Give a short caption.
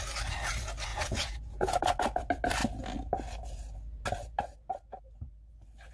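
A spatula stirring and scraping egg-yolk and milk custard around a pot in two long spells, with scattered taps and clinks of the utensils against the pot. The custard is being cooked as the base of an anglaise buttercream.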